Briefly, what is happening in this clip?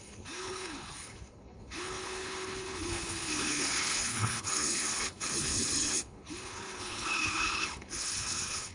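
Huina 1593 RC excavator's electric motors and gearboxes whirring in many short bursts, each starting and stopping and sometimes sliding down in pitch as the boom, arm and bucket move.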